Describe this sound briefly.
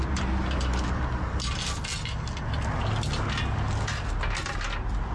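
Metal tow chains clinking and rattling as they are hooked to a wrecker's underlift at a truck's front bumper.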